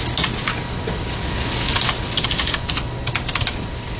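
Typing on a computer keyboard: a few keystrokes, then a quick run of keys about halfway through and a few more near the end, entering a filename at a load prompt.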